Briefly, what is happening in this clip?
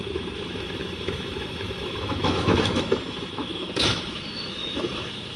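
Bin lorry running steadily at a distance, with a few sharp bangs of wheelie bins being handled at its rear.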